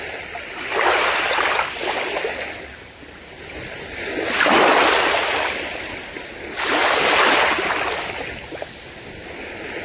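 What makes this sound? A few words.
waves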